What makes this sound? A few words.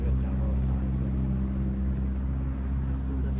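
hum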